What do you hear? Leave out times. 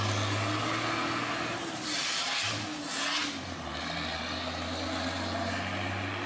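Car engine and road noise while driving, a steady low hum under a hiss.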